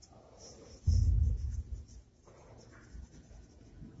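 Fingers rubbing and pushing sand across the glass of a sand-art light table, faint for most of the time. A louder, deeper rub comes about a second in and lasts under a second.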